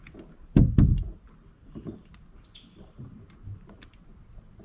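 Knocks and thumps on a bass boat's deck while a freshly caught bass is handled and unhooked, the loudest being two heavy thumps about a second in, with small clicks scattered through. A faint steady high tone runs underneath.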